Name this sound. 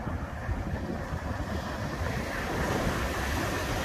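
surf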